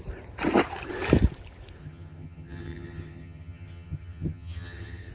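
A released bass splashing into the pond: two short water splashes a little under a second and about a second in.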